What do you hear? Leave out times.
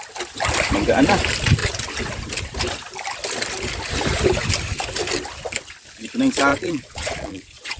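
Sea water lapping and splashing against a small outrigger boat, with a man's voice talking and laughing over it.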